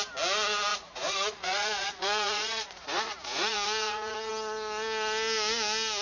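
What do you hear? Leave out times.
Small dirt bike's engine revving hard, its pitch rising and dropping back several times.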